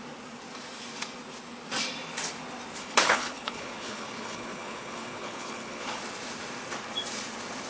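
Steady machine hum of a commercial bakery kitchen, with a few short knocks and clatters, the loudest about three seconds in.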